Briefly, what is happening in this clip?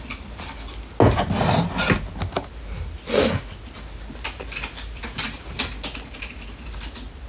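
Hair being styled by hand: scattered short rustles and clicks, with a few brief hissing stretches.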